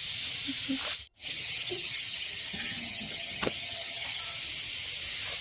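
Steady high-pitched insect drone, as from crickets or cicadas, running without a break except for a short dropout about a second in.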